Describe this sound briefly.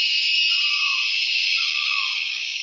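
Forest ambience.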